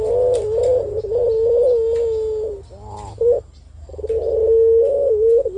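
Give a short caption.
Collared dove (puter) cooing.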